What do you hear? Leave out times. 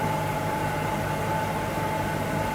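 Class 60 diesel-electric locomotive running slowly as it hauls a loaded stone train closer, its steady engine note growing gradually louder.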